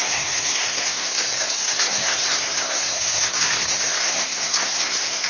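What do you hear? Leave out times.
Dense sleet falling: a steady hiss of ice pellets, peppered with many fine ticks as they hit the ground.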